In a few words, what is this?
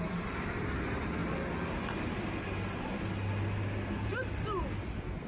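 traffic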